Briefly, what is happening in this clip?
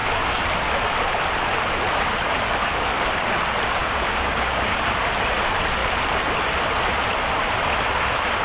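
Shallow creek flowing over rocks and stones: a steady rush of running water.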